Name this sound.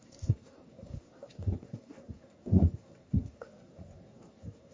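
food patting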